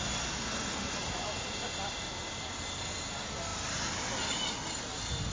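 Indistinct distant voices over a steady low rumble.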